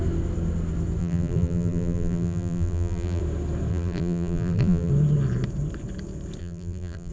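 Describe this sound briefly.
A cat's low rumbling vocalisation, steady in pitch.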